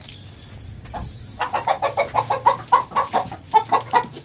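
Desi hen clucking in a fast run of short clucks, about five a second, starting about one and a half seconds in.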